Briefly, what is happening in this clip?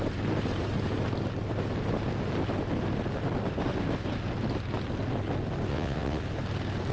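Harley-Davidson Road Glide's V-twin engine running steadily at cruising speed, with wind rushing over the microphone.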